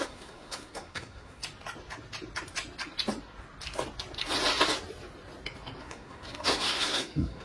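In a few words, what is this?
slurping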